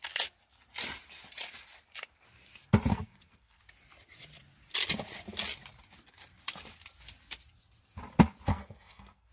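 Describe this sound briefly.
Husks being torn off fresh-picked ears of corn, in irregular short rips and crinkles, with a few dull thumps.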